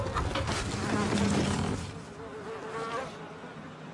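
A baby dragon's creature call: a wavering, buzzing chirr in its second half, after a few light knocks and rustles as the cloth over it is pulled back.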